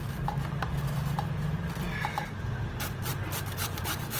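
Peeled bottle gourd rasped on a metal box grater, a few scattered scrapes at first, then quick, even grating strokes about five a second from about three seconds in.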